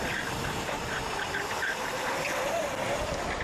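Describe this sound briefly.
Electric drift go-kart running at speed, its motor whine gliding up and down, over a steady rush of wind and road noise.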